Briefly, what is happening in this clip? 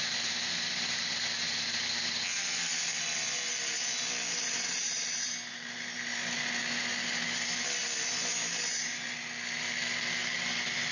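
Angle grinder with a cutting blade, mounted on a homemade sliding attachment, running steadily while cutting aluminum plate.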